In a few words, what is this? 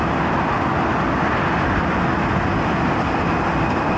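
electric train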